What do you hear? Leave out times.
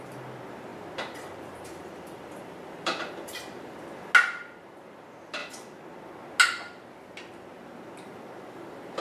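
Metal kitchen tongs clinking against glass mason jars and a plastic canning funnel as chunks of cooked beef are dropped in, one at a time. There are several sharp, separate knocks.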